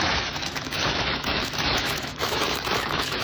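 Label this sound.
cellophane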